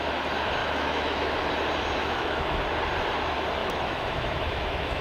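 Jet engines of a Boeing 737-300 freighter running at low taxi power, a steady, unbroken rushing noise.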